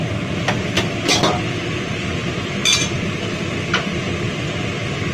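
Metal pans and dishes being knocked and set down on a kitchen counter: a few knocks between a half and one seconds in, a ringing metal clink near the middle and a lighter clink a second later, over a steady background hum.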